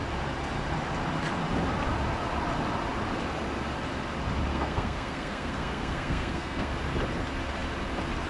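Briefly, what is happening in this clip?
Pickup truck engine idling steadily, a low even hum.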